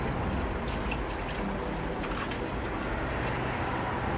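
Water pouring steadily from a plastic pitcher into the Slow-N-Sear's water reservoir in a charcoal kettle grill, filling it.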